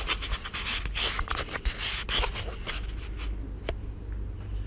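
Close rustling, rubbing and scraping from hands and cloth working right by the microphone for about three seconds, then one sharp click near four seconds in.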